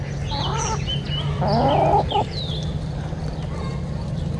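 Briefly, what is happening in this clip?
Backyard poultry flock of chickens and ducks making soft, scattered calls and clucks while feeding.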